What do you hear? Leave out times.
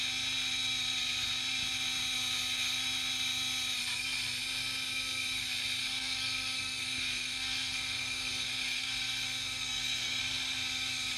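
Small portable bottle blender running steadily as it blends milk, its motor giving a constant high whine.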